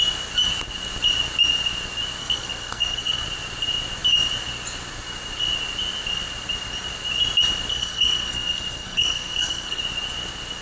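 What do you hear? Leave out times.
Outdoor field ambience: a steady, high-pitched drone that swells and fades slightly, with frequent short clicks and faint chirps scattered through it.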